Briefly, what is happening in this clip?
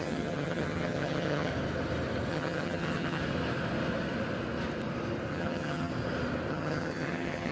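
Caterpillar tracked excavator's diesel engine running steadily with a thin high whine, while brick and metal demolition debris clanks and crunches now and then.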